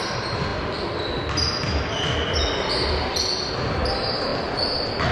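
Basketball play on a hardwood gym floor: sneakers squeaking in short high chirps several times, with low thuds of the ball and feet on the court and voices in the hall.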